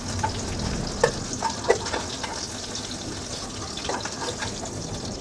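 Fish slices sizzling in shallow oil in a frying pan: a steady high hiss with scattered small pops, and a few light clicks and scrapes of a metal spatula against the pan as the fried pieces are lifted out.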